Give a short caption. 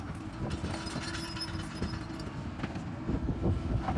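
Diesel engines of a JCB backhoe loader and a tracked excavator running steadily under load, with scattered knocks and scrapes of steel buckets biting into dirt and stone.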